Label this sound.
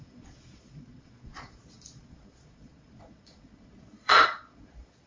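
office chair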